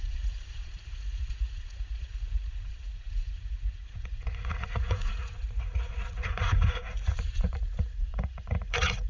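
Shallow river water rushing and splashing around a person's legs as he wades, with a low rumble on the microphone. About halfway through, footsteps begin crunching on gravel and scraping through dry brush, with a few sharper crunches near the end.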